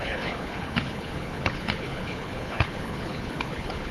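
About six short, sharp knocks or clicks at irregular intervals over a steady background hiss.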